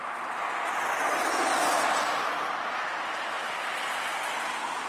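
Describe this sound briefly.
Road traffic passing close by.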